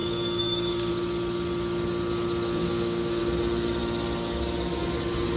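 Hydraulic power unit of a scrap metal baler running: electric motor and pump giving a steady hum with a strong mid-pitched tone. A higher whine dies away about half a second in, and a deeper hum comes in near the end.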